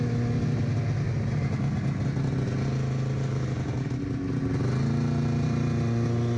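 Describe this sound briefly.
Arctic Cat F7 snowmobile's two-stroke twin running through a D&D aftermarket pipe and Jaws silencer can while riding a trail. The engine note holds steady.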